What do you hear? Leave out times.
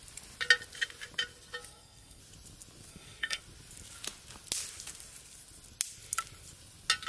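Small wood fire crackling in a metal pan, with sharp pops scattered throughout.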